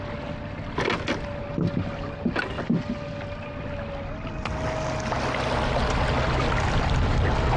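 Small boat's motor running with a steady hum while a few sharp knocks and clatters ring out as a caught trout is handled in a landing net at the boat's side. From about halfway on, a rushing wash of water and wind grows louder.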